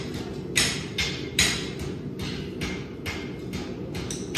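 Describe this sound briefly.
Hoof knife carving dead sole out of a horse's overgrown hoof: irregular sharp scraping cuts, some in quick runs, over a steady low background hum.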